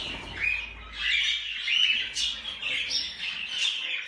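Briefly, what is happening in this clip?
Cockatiels calling.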